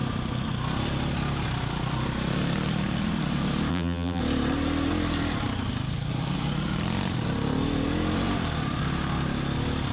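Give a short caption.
Two-stroke engine of a Husqvarna 300 dirt bike ridden close up, revving up and down over and over as the rider works the throttle and gears.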